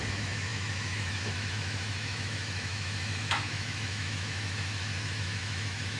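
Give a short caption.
Steady rushing of a burning glassblowing bench torch together with the studio's ventilation fan, with a constant low hum.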